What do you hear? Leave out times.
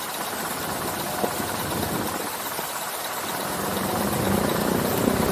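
Idling vehicle engines and city traffic noise while the car waits in stopped traffic.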